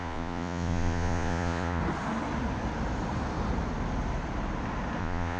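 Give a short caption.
Wind rumbling on the microphone of a moving bike camera, with a few small rattles.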